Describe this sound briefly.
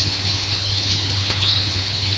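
Steady outdoor background: a constant low hum under a constant high, hissing band, with a few faint clicks.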